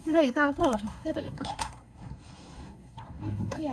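A woman's voice, talking without clear words, with a couple of short clinks about a second in.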